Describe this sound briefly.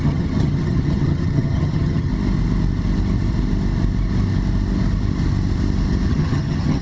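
BMW S1000RR inline-four engine idling steadily, heard close up.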